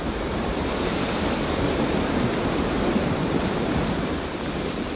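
Sea surf washing over a rocky shore: a steady rushing noise that swells through the middle and eases off near the end.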